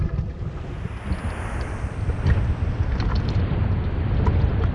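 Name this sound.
water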